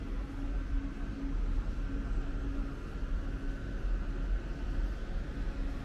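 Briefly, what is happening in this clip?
Steady low rumble of city ambience among tall buildings, with a faint mechanical hum running through it.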